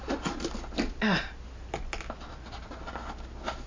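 Fingers scratching, scraping and tapping at a tight pink cardboard gift box while prising a small perfume spray out of its insert: a run of irregular short clicks and scrapes.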